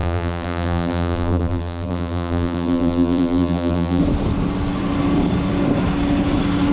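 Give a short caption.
John Deere 9610 combine running under load while harvesting oats. It makes a loud, steady machinery din, with a pitched hum that fades in and out.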